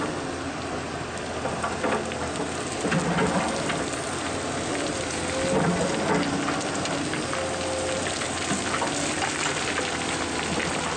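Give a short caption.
Komatsu PC230-11 hydraulic excavator working.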